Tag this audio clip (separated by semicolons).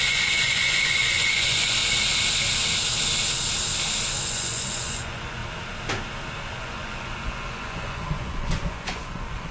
bathroom; flush; flushing; restroom; toilet; washroom